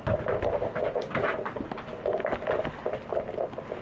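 Pembroke Welsh corgi pushing a hard plastic treat-dispensing ball across a wooden floor with its nose: irregular knocks and rattles as the toy rolls and bumps, along with the dog's panting.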